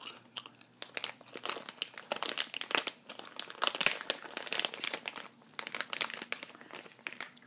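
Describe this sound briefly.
Plastic wrapping of a sticker pack crinkling and crackling as it is handled close to the microphone.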